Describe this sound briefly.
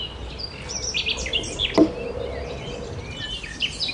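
Cleaver chopping chillies on a wooden chopping board.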